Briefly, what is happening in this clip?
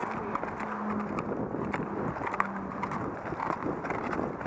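Horses' hooves walking on a gravel path: an uneven run of crunching clip-clop steps.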